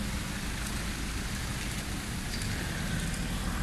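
Steady outdoor background noise: a low rumble under an even hiss, with no distinct events.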